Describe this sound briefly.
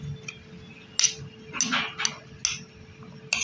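Steel spoon clinking and scraping against a steel plate as a mix of boiled black chickpeas and chopped vegetables is stirred: a dozen or so irregular sharp clinks, several with a short metallic ring.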